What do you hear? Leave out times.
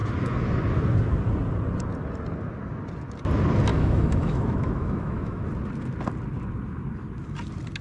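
Motor vehicles passing on a nearby road: a rushing that swells and fades.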